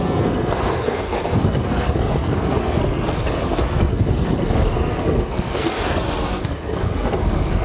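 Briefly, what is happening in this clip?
Wind buffeting the camera microphone over a snowboard sliding and scraping across packed snow. The scraping swells and fades several times.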